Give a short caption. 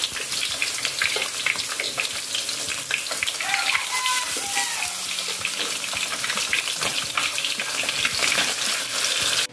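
A whole threadfin bream frying in hot oil in a nonstick wok.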